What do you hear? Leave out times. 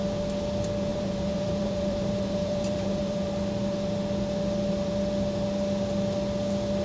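Cabin noise inside an Embraer 170 taxiing at low speed: its General Electric CF34 turbofans run at idle with a steady whine over a rumble and the rush of cabin air.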